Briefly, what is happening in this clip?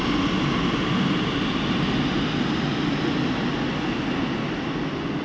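Madrid Metro Serie 8000 train moving off along the platform: a steady loud rumble of wheels on rail.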